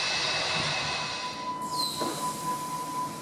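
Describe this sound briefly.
Hamburg U-Bahn train standing at an underground platform as its doors close, with a steady high tone sounding.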